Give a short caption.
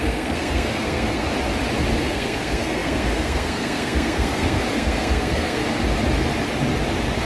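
Heavy rain and strong wind in a summer storm, steady and loud, with gusts of wind buffeting the microphone.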